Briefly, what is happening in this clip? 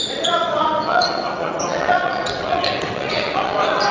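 A basketball bouncing on a hardwood gym floor during live play, in many sharp strikes.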